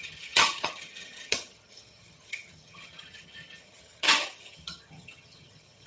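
Eggs cracked one after another against the rim of a stainless steel bowl: several sharp taps of shell on metal, with faint clinks of the steel bowls between them.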